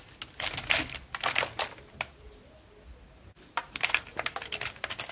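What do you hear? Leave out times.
Popped popcorn rustling and crackling as it is shifted and spills out of a red plastic bowl.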